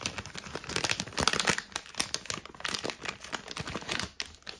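Plastic wrapper of a Milka milk chocolate bar crinkling as it is unwrapped by hand: a dense, irregular run of crackles that thins out near the end.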